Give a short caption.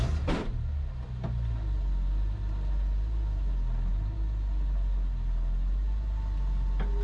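BMW E36 M3 race car's straight-six starting, heard from inside the cabin.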